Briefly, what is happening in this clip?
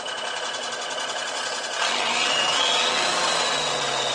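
A Freightliner dump truck's diesel engine is running while its hydraulic hoist pump whines, raising the dump bed.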